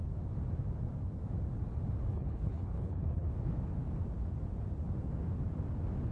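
Low, steady rumbling noise with no tone or rhythm in it.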